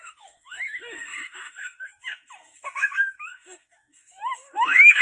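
A small child's high-pitched giggling and squealing laughter in short bursts, loudest near the end.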